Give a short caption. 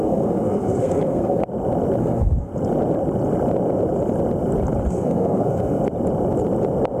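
River current rushing past a camera held underwater, heard as a steady, muffled churning with a few brief dips.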